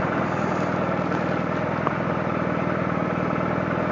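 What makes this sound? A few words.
scooter engine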